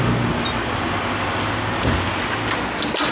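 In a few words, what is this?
car and door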